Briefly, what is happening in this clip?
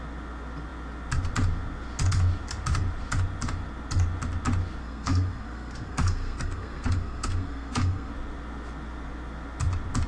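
Typing on a computer keyboard.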